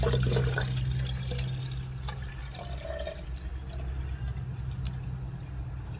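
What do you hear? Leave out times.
Diluted cresol soap solution pouring in a steady stream from the spout of a plastic watering can into a small cup, filling it.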